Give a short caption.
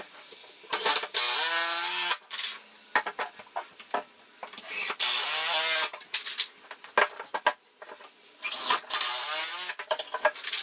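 Cordless drill working into a timber bed rail fixed to the wall, running in about five bursts that each speed up with a rising whine.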